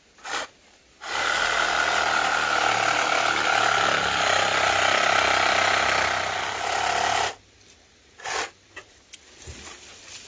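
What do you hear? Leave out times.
Cordless reciprocating saw cutting through a tree stump and roots, running in long steady bursts.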